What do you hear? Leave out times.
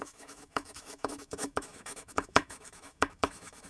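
Pen writing on paper.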